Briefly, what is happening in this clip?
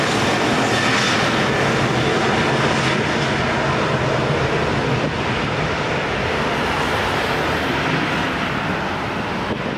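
Jet engines of a Boeing 737 airliner on the runway.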